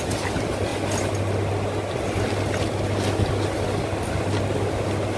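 Steady low hum with the rustle of a nylon duffle bag and its plastic wrapping being handled close to the microphone, with a few faint crinkles.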